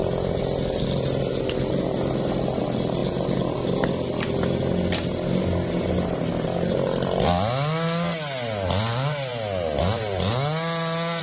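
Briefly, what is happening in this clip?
Two-stroke chainsaw cutting through teak logs at high revs. For stretches the engine note swings up and down again and again as the chain loads and frees in the wood.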